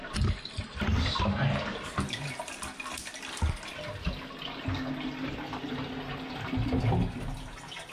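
Toilet water running on without stopping, the push-button flush stuck so the cistern keeps flowing into the bowl, with several sharp clicks and knocks of a pocket knife prying at the wall-mounted flush plate.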